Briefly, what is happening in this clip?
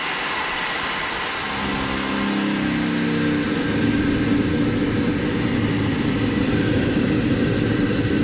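Compressed air hissing steadily through a Peterbilt air-leaf suspension leveling valve as its arm is moved, shifting air in the suspension air bags.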